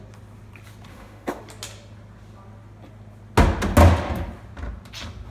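A plastic water bottle tossed in a bottle-flip attempt knocking and landing: two light knocks, then two loud thuds about half a second apart a little past midway, with some lighter clatter after.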